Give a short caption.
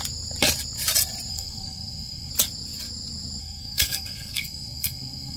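Steady high chirring of insects, dropping and returning a few times, with a dozen or so sharp irregular knocks of a small hand hoe striking into the soil.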